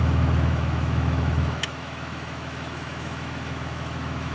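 A low, steady motor drone with a slight throb, which drops off sharply about two seconds in as a sharp click sounds; a fainter hum carries on after.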